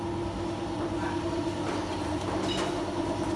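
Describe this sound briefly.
A steady mechanical hum of running machinery.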